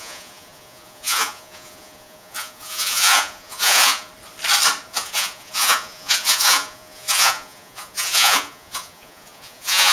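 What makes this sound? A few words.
trowel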